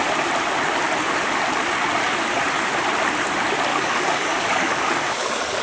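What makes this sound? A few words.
stream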